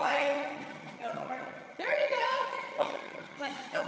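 Short called words from a person's voice with pauses between them, one call rising then falling in pitch about two seconds in.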